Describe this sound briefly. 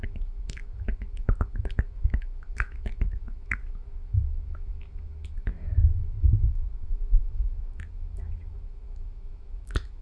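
Unintelligible ASMR whispering very close to a condenser microphone, with many sharp wet mouth clicks and a low muffled rumble, a hand cupped around the mic.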